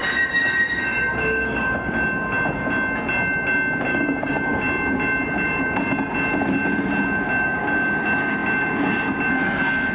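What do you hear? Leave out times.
Passenger cars of a slowly moving train rolling over a grade crossing, with wheel clatter and two brief high wheel squeals, under the steady ringing of the crossing signal bell.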